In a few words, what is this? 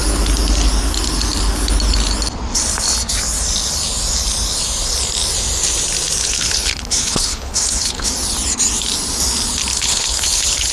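spray can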